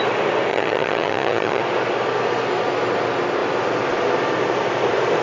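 One short high beep from an induction cooktop's touch button just after the start. Under it runs a steady whirring hiss from fan heaters and a pan of water boiling on the cooktop, all running flat out on a battery-powered inverter.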